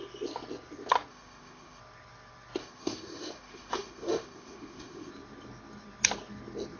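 Plastic parts of a Transformers action figure clicking and rattling as hands move and transform it, with two sharper clacks near the end.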